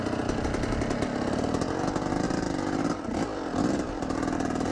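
Yamaha YZ250 two-stroke dirt bike engine running as the bike is ridden at low speed. The pitch rises and falls a little with the throttle, with a couple of short revs from about three seconds in.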